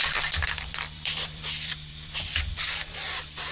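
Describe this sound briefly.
Cardboard crinkling and scraping as it is handled, and an aerosol can of primer surfacer being shaken and sprayed in several short hissing bursts.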